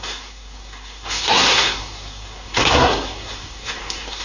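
A door being worked: a short rattling sound about one and a half seconds in, then a louder closing thump just before three seconds.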